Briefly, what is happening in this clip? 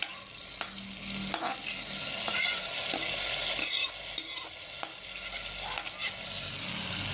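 Metal spoon scraping and clinking against an aluminium kadai as hot tempering of mustard seeds, dried red chillies, shallots, curry leaves and fried coconut is tipped into the curry, with a sizzle as the hot oil hits it. The clinks come sharp and irregular, a dozen or so, over the hiss.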